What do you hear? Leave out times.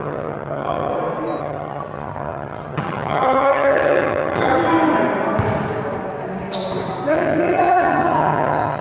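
Basketballs bouncing on a hardwood gym floor during play, mixed with players' voices calling out, in an echoing hall.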